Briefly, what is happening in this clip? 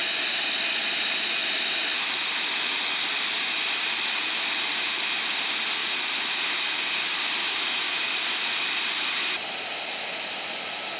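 F-35B Lightning II's F135 jet engine running on the ground: a steady, loud rush of noise with a high whine on top. The sound jumps abruptly in level and tone several times where shots are cut together.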